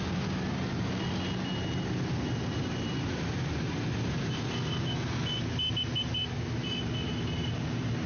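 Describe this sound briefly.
Many motorcycle engines running as a long column of motorcycles rides past, a steady, loud, continuous mix of engine sound.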